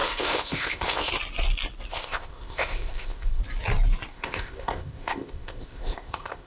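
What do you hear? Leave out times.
Baseball card pack wrappers being torn open and crinkled in irregular short rasps.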